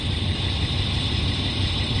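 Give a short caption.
Fire apparatus diesel engines idling, a steady drone with no break.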